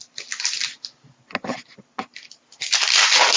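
Hockey card pack wrapper crinkling as it is handled, with a few light clicks of cards, then a denser, louder stretch of crackling about three seconds in as the pack is torn open.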